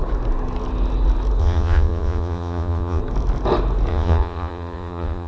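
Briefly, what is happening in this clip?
Car driving on a wet road, heard from inside the cabin: a steady low road-and-engine rumble.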